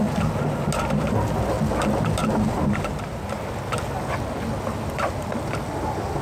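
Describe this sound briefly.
A utensil stirring and scraping a small camp pan of simmering sauce on a spirit stove, with scattered light clicks against the pan.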